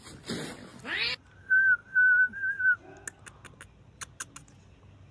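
Rose-ringed parakeet whistling a thin, warbling note for about a second, a little way into the clip, followed by a few faint clicks.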